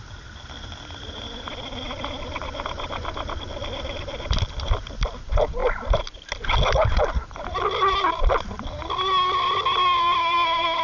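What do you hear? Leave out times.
Underwater sound of a trolled lure rig: a steady hum with a high whine carried through the water.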